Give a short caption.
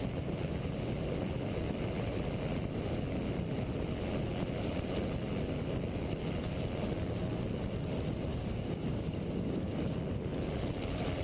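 MT-03 autogyro in steady cruising flight: a constant drone of its pusher engine and propeller, mixed with heavy wind noise in the open cockpit, with no change in power.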